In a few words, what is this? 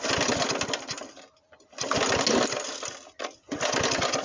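lawn mower engine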